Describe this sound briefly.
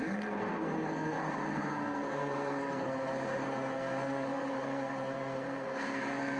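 Novitec-tuned Ferrari 812 Superfast's V12 cold-starting.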